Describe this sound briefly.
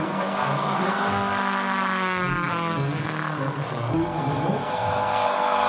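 Gasoline radial engine of a large RC model of the Gilmore Red Lion racer in flight, its pitch sweeping down and up as the plane passes and turns.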